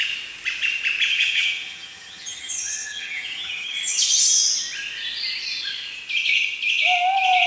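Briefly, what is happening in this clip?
Night birdsong: varied phrases of rapid repeated notes and trills.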